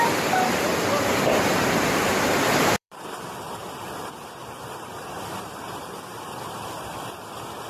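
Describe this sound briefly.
Muddy floodwater rushing in a fast torrent, a loud steady rush of water.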